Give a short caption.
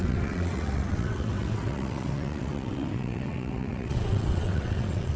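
Street traffic: motorcycles and cars running past with a steady engine rumble.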